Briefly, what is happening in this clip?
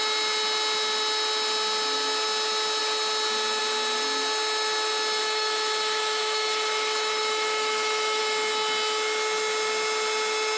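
Spindle of a DIY CNC router running at speed while engraving, a loud steady high-pitched whine over a constant hiss. Fainter lower tones step up and down in pitch now and then.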